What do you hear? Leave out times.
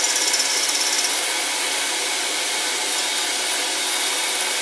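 Electric hand mixer running steadily, its beaters whipping egg yolks in a glass measuring cup until they are pale and aerated.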